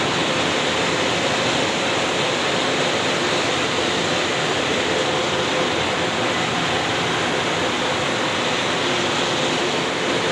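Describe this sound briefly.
Steady, loud din of spinning-mill machinery running together on the mill floor: an even rushing hiss with a faint steady hum underneath.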